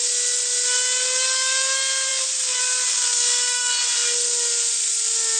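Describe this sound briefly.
Compressed air from an air compressor blow gun hissing hard at a silver three-sided fidget spinner, which spins up with a rising hum that settles into a steady high whine.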